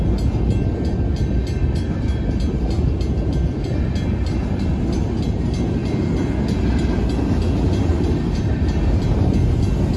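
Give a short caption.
Freight cars of a manifest train rolling past close by: a steady heavy rumble of steel wheels on the rails with fast clickety-clack over the rail joints.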